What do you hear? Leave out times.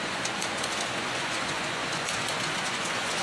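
HO scale model freight trains rolling along the track: a steady hiss of small metal wheels on the rails, with scattered sharp clicks as the wheels pass over rail joints.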